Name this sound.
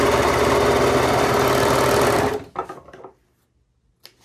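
overlocker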